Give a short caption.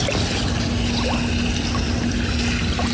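Muddy floodwater swirling and draining down a freshly cleared storm drain, sloshing with many small splashes and drips.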